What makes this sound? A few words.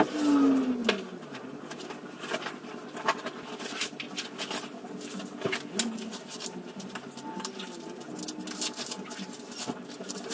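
clothing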